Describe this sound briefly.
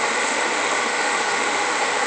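Light single-engine airplane's engine and propeller droning steadily, heard inside the cockpit.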